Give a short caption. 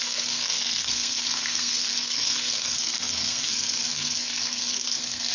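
Sliced onions sizzling in hot ghee in a kadai, with a steady crackling hiss as they are stirred while they soften.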